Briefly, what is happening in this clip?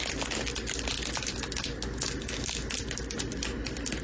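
Crinkly card packaging being handled, many small sharp crackles and clicks in quick, irregular succession over a faint steady hum.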